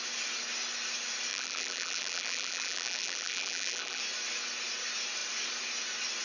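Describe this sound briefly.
Iroster600 roaster running steadily: a constant motor hum under a rushing fan noise, with a few single sharp clicks.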